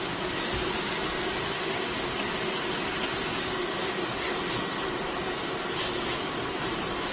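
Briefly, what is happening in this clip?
Steady sizzling hiss of chopped mushrooms, walnuts, onion and garlic frying in olive oil in an enamelled pot on an induction cooktop, with light scrapes of a spatula.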